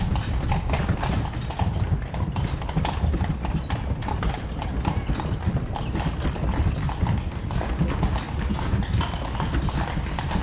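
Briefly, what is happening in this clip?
Horse's hooves clip-clopping on cobblestones, pulling a carriage.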